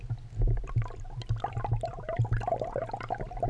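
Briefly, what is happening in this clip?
Underwater sound picked up by a diver's camera: a steady low hum.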